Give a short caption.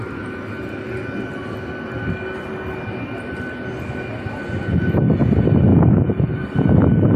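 Passenger train moving alongside the platform.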